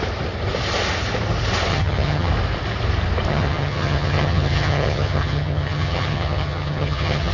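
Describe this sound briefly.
Diesel engine of a passing laden inland motor cargo ship, a steady low rumble, with the rush of its bow wave and wash along the canal bank.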